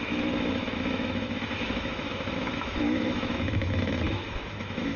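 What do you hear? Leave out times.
KTM 300 XC single-cylinder two-stroke dirt bike engine revving hard under way.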